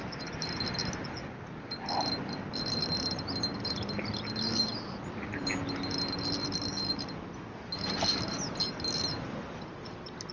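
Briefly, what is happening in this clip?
Lakeside ambience with birds chirping.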